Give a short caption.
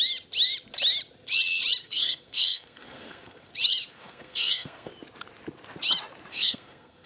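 A flock of Iberian azure-winged magpies calling, squabbling while they feed: a dense run of short calls in quick succession.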